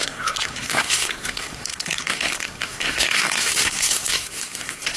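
A paper instruction booklet being handled and its pages flipped: irregular rustling and crinkling with a run of sharp clicks, the loudest rustle near the end.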